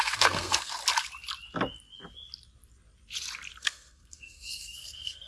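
Hooked snakehead fish thrashing at the surface on a long line, splashing hard for about a second near the start, then lighter splashes and sloshing water.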